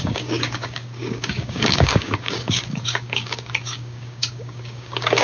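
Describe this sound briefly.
Handling noise on a covered phone microphone.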